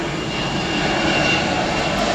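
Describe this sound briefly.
Boeing 747's four jet engines at takeoff-climb thrust as the airliner passes by.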